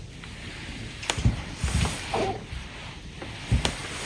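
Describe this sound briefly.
Oliso clothes iron pressing a small cotton fabric heart: faint rubbing and sliding of the iron over the cloth, with a few soft clicks and knocks.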